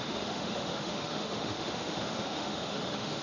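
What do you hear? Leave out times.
A preformed-pouch filling and sealing machine (HPM Global Quadplex) running on a production floor: a loud, steady mechanical din with a constant high tone and no separate strokes.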